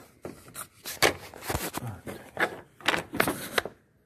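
Irregular clicks, knocks and scraping as parts in a car's engine bay are handled close to the microphone. The sounds come thickest from about a second in until shortly before the end.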